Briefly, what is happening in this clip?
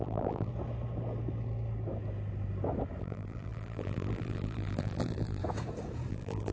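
Heavy diesel engine running steadily, with repeated short knocks and clatters over it.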